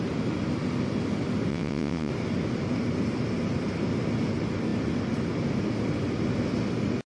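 Heavy rain falling over a city, a steady, even rushing noise that cuts off suddenly near the end.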